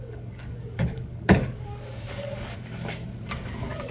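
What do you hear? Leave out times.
Split firewood logs knocking and scraping as they are shifted on a stacked woodpile.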